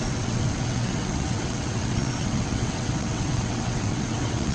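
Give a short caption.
Steady low hum of outdoor background noise.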